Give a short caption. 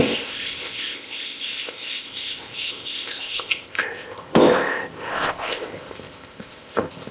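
Soft wheel brush scrubbing a wet wheel barrel with plain water: spells of bristle swishing.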